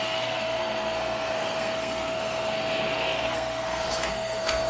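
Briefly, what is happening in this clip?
Vacuum cleaner running steadily over carpet with a constant whine. A few sharp clicks come as pieces of debris, can pull tabs and beads, are sucked up.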